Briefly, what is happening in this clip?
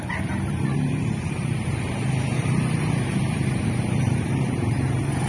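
Slow road traffic passing close by: a small car and several motorcycles and scooters, their engines making a steady low drone.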